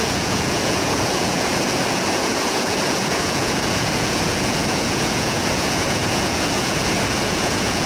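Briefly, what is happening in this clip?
Kegon Falls and the rocky cascades below it: water falling and rushing in a loud, steady, unbroken roar.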